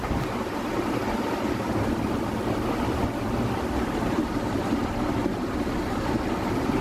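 Steady, loud rumbling background noise with a hiss, with no distinct knocks or clicks.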